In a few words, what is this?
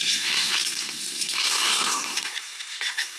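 cutlery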